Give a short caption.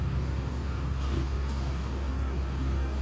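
Airport apron bus engine running, a steady low drone heard from inside the passenger cabin.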